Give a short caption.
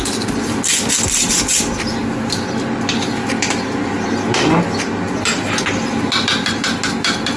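A metal spoon stirs a mustard, lemon and oregano sauce in a small bowl, clinking against the bowl's sides with many small, irregular clicks.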